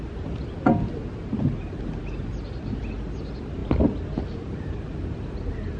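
Outdoor canal-side ambience with faint birds chirping, broken by two sharp knocks on the wooden lock gate and its walkway, about half a second in and about three and a half seconds in, with a softer knock between them as someone crosses the gate.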